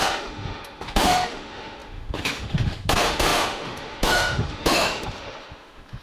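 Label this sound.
pistol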